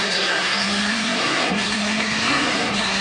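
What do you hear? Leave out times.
Porsche 911 GT3 R race car's 4.0-litre flat-six engine heard from inside the car at high revs, shifting up through the gears.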